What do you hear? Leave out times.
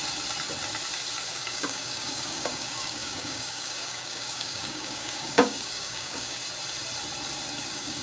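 Pork cubes with garlic and onion sizzling steadily in a pot.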